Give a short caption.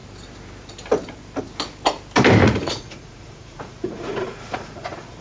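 An office door being handled, with a few light clicks and knocks.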